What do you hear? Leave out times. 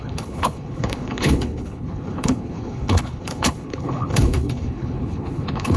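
Airstream entry door's newly fitted exterior paddle latch handle being pulled and let go over and over.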